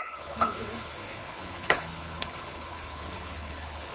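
A metal spoon stirs fried fish pieces through thick curry gravy in a nonstick pan, giving a few sharp clicks where it knocks the pan, over a soft sizzle and a steady low hum.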